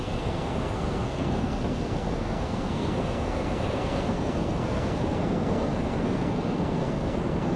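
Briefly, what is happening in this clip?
Wind buffeting the microphone at riding speed, a steady low roar, over the 2013 Triumph Tiger 800's three-cylinder engine, whose faint note drifts slowly up and down in pitch.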